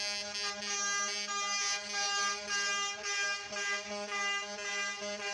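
Air horns of cement mixer trucks sounding continuously: a chord of several tones in which some notes hold steady while others change every fraction of a second.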